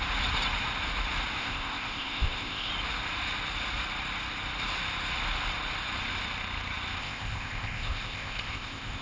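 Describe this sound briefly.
Motorcycle riding at road speed, its engine running steadily under a constant rush of wind on the camera's microphone.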